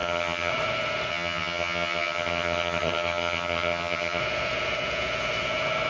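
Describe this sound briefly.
Bridgeport milling machine spindle running at a steady whine while a twist drill in a drill chuck feeds down into a cast bronze door handle, with two faint ticks.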